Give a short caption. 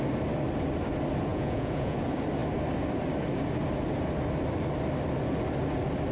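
Steady jet engine and airflow noise heard inside a fighter jet's cockpit in flight: a loud, unbroken low rumble that holds a constant level.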